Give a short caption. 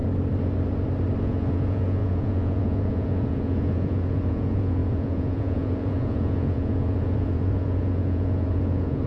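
Cirrus SR22's Continental IO-550 six-cylinder engine and propeller droning steadily on final approach, the pitch holding even.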